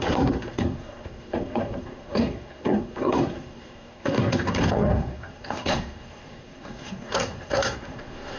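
Steel Turbo 400 gear-train parts clinking and scraping as the reaction carrier is twisted and worked down onto the output carrier and mainshaft, in irregular knocks and rattles, a few louder about four and a half and five and a half seconds in.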